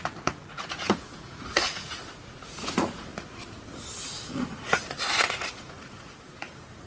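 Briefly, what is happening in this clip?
Pages of a thick hardcover photobook being turned by hand: faint, irregular paper swishes and rustles with small taps as each page is lifted and laid flat.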